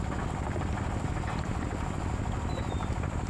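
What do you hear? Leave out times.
Water sloshing around a bamboo raft as it is poled upstream on a river.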